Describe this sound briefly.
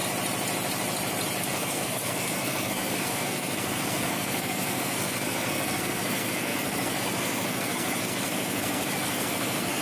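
Tongfeng single-cylinder diesel engine running steadily at a constant speed, driving a home-built generator set's 20 kW dynamo.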